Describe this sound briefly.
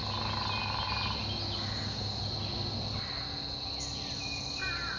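Woodland ambience: a steady high insect drone.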